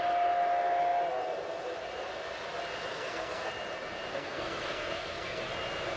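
O-gauge model train whistle blowing a steady chord that stops about a second in, over the continuous rumble and clatter of model trains running on metal track.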